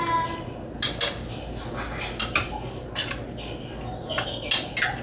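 Metal spoon clinking against a glass bowl while thick cooked-milk cream (malai) is scooped: a series of light clinks, often in pairs, the first one ringing briefly.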